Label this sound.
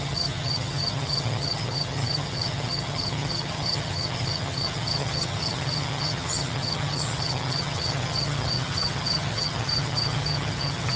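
cricket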